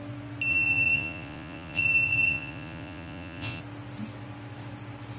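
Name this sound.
buzzer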